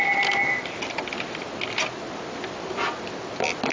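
Scattered light clicks and taps of LEGO plastic as the knob on the LEGO X-Wing Fighter 6212 is turned to let its rubber bands spread the wings. A steady pulsing tone cuts off about a second in.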